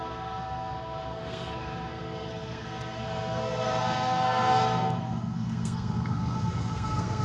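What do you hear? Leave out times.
Freight locomotive horn sounding for the grade crossing.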